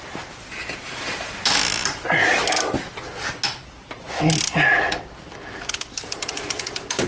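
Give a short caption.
Hand ratchet with a socket on a long extension loosening bolts in an engine's cylinder head.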